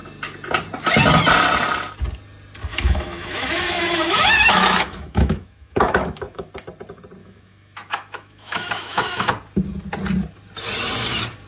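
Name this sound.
cordless drill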